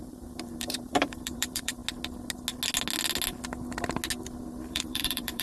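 A spatula scraping thick batter out of a glass mixing bowl into a metal tube pan: scattered light clicks and taps, with two longer scraping bursts about two and a half and four and a half seconds in.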